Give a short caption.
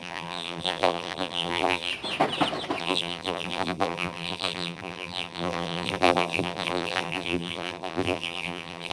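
A brooder full of month-old chicks peeping and chirping nonstop in short, high calls, with some lower clucks. Scattered sharp taps sound among them.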